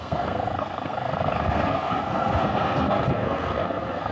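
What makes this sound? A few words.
helicopter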